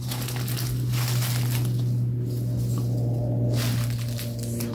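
Dry leaves and twigs crackling and rustling as someone moves through forest undergrowth, over a steady low hum.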